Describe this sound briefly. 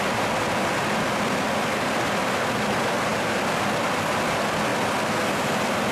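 Rollover car wash's drying blowers running steadily: a loud, even rush of air with a faint steady tone in it.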